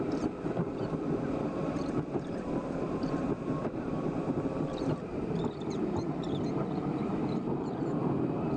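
Steady road and engine noise heard from inside a moving car at highway speed, with a faint wavering whine over it.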